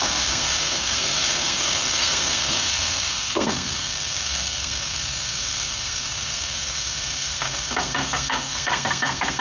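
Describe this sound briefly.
Chicken pieces and peppers sizzling in a hot frying pan, with a few bouts of metal tongs clicking and scraping against the pan as the food is turned.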